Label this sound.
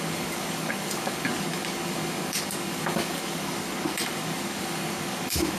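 wire cutters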